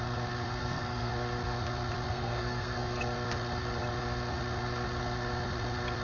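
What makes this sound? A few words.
electric motor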